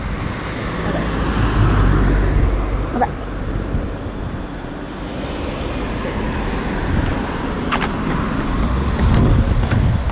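Cars driving past on the road close by: engine hum and tyre noise that swell about two seconds in and again near the end.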